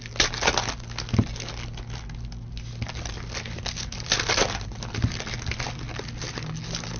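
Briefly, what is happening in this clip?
Foil trading-card pack wrappers crinkling and tearing as packs are ripped open one after another, in irregular bursts.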